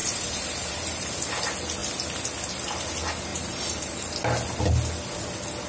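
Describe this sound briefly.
Idli-batter bondas deep-frying in hot oil in a kadai: a steady hiss with fine crackles.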